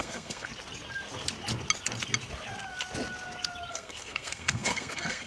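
Close-up eating sounds: wooden chopsticks clicking and scraping against a bowl as rice and potatoes are shovelled in, with wet chewing and mouth noises.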